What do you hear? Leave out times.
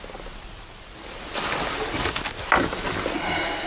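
Three sharp knocks or thuds.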